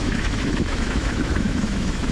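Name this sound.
wind noise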